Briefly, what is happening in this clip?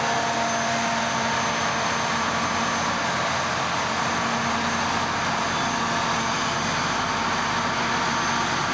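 An AEC Mercury dump truck running, with a steady diesel engine sound.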